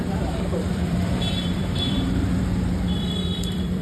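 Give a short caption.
Busy roadside background: a steady traffic hum with faint voices talking nearby.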